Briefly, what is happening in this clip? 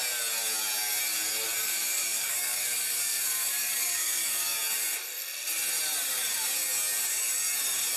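Power tool cutting metal, running loud and steady. Its pitch sags and recovers as it loads into the cut.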